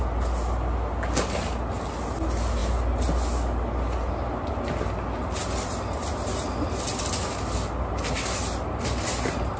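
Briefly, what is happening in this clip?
Household cleaning sounds: irregular swishing and rustling strokes over a low rumble.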